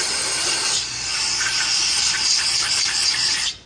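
Aerosol cleaner spraying in a steady hiss into a brake master cylinder body to flush out old fluid and grit, with a brief dip about a second in, cutting off near the end.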